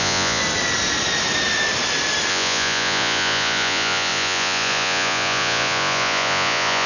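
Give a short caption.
MD-10 jet engines running with a loud whine.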